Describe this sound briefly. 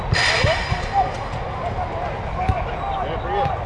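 Football being kicked on an artificial-grass pitch: a few sharp thuds.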